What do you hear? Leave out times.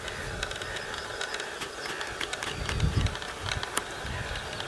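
Outdoor field ambience: insects buzzing, a few faint short bird chirps, and low gusts of wind on the microphone coming and going, with scattered light clicks.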